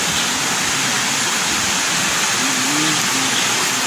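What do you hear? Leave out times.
Steady rushing of river water, with scattered faint clicks in the first part.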